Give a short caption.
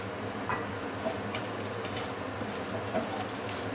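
Whole garam masala spices frying in hot oil and ghee in a kadai for tempering (phoron), with a steady sizzle.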